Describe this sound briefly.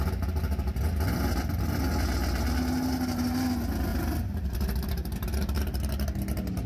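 Loud, steady low engine note from a 1963 Plymouth Stock Eliminator drag car at low speed as it rolls slowly past.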